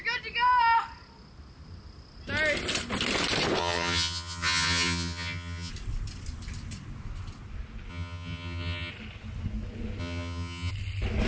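A short call near the start. Then, from about two and a half seconds in, a mountain bike rides through the dirt jumps with its tyres scrubbing on loose dirt, under more voices. Softer outdoor noise follows.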